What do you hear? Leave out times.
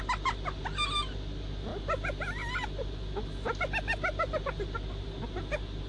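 Spotted hyena calling.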